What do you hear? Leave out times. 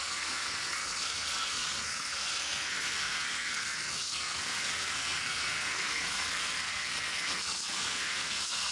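Steady rushing wind noise on a helmet-mounted camera as a racing kart runs on track, with the kart's engine running low underneath.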